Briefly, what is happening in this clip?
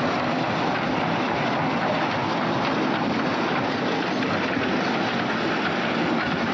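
Kiddie ride train running on its small rail track: a steady running noise with many light, rapid clicks from the wheels on the rails.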